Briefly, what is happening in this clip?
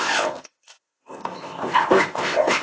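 Corded electric drill driving small screws through metal angle brackets into a cabinet's side panel, running in bursts.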